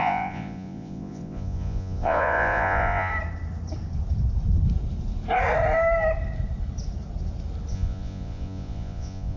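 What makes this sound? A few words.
rooster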